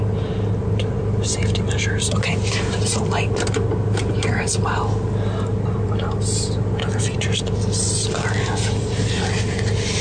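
Soft whispered talk with small mouth clicks and breaths, over a steady low hum inside a car cabin.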